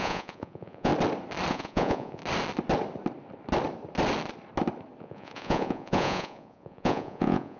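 A 49-shot 0.8-inch firework cake firing: a quick run of bangs, about two or three a second, each trailing off in a short hiss. The shots thin out late on, and one loud bang comes right at the end.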